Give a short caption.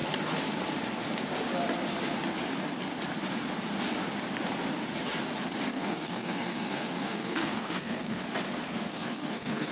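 Night insect chorus of crickets calling at once: a steady high trill over a faster pulsing one, without a break.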